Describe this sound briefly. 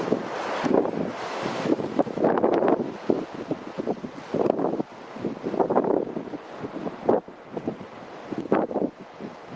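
Wind buffeting the microphone in uneven gusts, rising and falling all the while.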